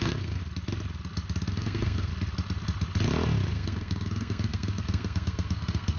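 Bored-up 200cc Yamaha Mio single-cylinder four-stroke scooter engine running loud through an open aftermarket racing exhaust, rapid firing pulses, with the throttle blipped up a few times. The engine is being set up for racing.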